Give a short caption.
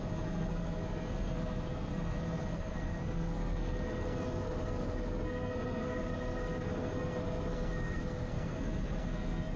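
Helicopter engine and rotor running steadily, heard from inside the cabin.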